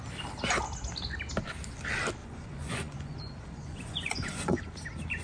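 A few short bird chirps over scattered light knocks and clicks; the two loudest clicks come about two thirds of the way in, close together.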